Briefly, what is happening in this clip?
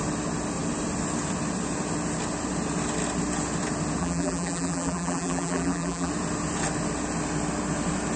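JCB 3DX backhoe loader's diesel engine running steadily at working speed while the backhoe arm digs and swings.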